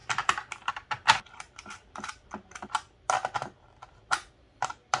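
Quick, irregular clicks and light taps of small metal hardware, a washer, a ring terminal and a nut, being handled and fitted onto the terminal stud of a blade fuse block.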